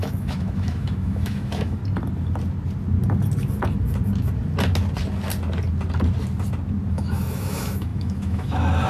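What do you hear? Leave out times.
Scattered small clicks and crackles of a plastic water bottle being handled, over a low steady hum.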